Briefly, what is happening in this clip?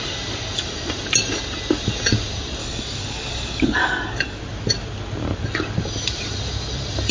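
Metal spoon and fork clinking and scraping against a plate as food is scooped up, a handful of sharp separate clinks.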